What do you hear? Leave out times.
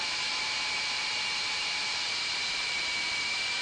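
Brushless motors and propellers of an FPV quadcopter whining steadily in flight, heard close up from a camera on board. The pitch wavers a little with the throttle.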